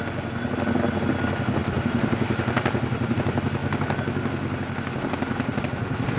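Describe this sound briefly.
Chinook tandem-rotor heavy-lift helicopter hovering overhead to pick up logs with its grapple: a steady, fast rotor beat with a high turbine whine above it.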